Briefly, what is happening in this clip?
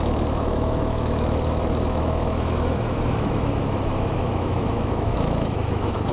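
A racing kart's small single-cylinder engine running steadily under throttle, heard from the driver's seat, its pitch holding nearly level as the kart laps the track.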